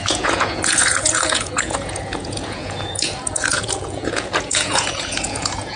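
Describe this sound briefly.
Close-miked mouth sounds of a person chewing mouthfuls of rice and fried fish eaten by hand, a run of irregular wet smacks and sharp clicks.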